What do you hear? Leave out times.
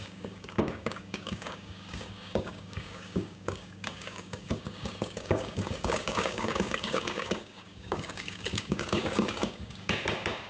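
A wooden spoon knocking and scraping against a glass mixing bowl as sieved flour is stirred into sponge-cake batter.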